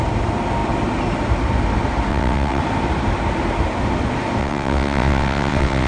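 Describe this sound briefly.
Steady road noise heard from inside a car cruising at highway speed: tyre and engine noise.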